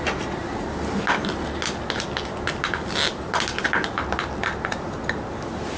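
A quick run of small, irregular clicks and crisp crackles from hands and utensils working on food, the sharpest about a second in.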